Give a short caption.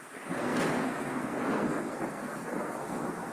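Steady rain falling.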